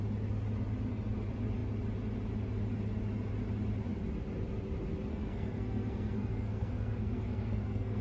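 Steady low drone of a New Holland combine harvester heard from inside its cab, engine and threshing machinery running as it picks up windrowed canola with a pickup front. A strong constant hum sits under a rumbling wash of machine noise.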